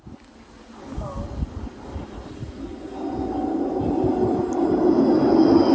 Soundscapes > Urban
final tram 8
tram, finland